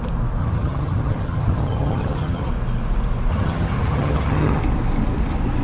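Gasoline pouring from a gas can's spout into a lawn mower's fuel tank, a steady flow with a low rumble underneath.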